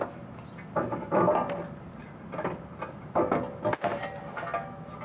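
Car parts being handled at a car's stripped front end: a series of separate clatters and knocks about a second apart, with a sharp knock about three and a half seconds in.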